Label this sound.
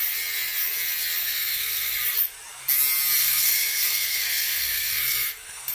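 rotary tool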